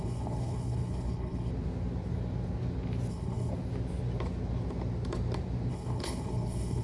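HO scale model train running: a steady low hum with scattered clicks, one sharp click about six seconds in, and fast, even clicking of the wheels on the track starting near the end as the cars roll closer.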